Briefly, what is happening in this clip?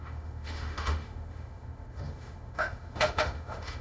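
Scattered plastic clicks and knocks from a small breaker enclosure being handled and worked with a screwdriver.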